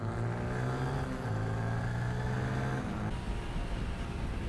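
Yamaha Fazer 250 single-cylinder motorcycle engine accelerating, its note climbing in pitch with a short break about one and a half seconds in. About three seconds in it drops back to a lower, steady cruising note with wind rush.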